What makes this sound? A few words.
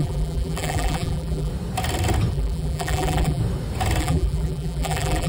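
serger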